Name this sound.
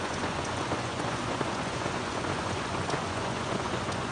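rain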